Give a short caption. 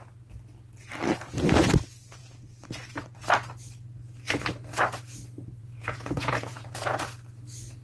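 Glossy pages of a large hardcover book being turned and handled: repeated short rustles and flicks at an irregular pace.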